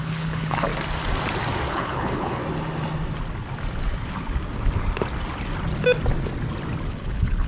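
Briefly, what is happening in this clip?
Water lapping and trickling against a fishing kayak's hull.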